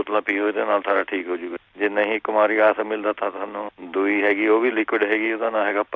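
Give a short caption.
Speech only: a voice talking steadily in Punjabi, the sound thin and narrow like a radio or telephone line.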